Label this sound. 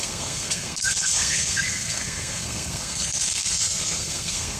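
ambience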